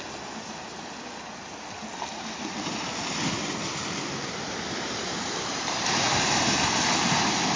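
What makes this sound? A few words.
sea waves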